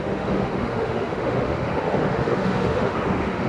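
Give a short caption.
Steady engine hum with road and wind noise from a vehicle driving through a concrete road tunnel.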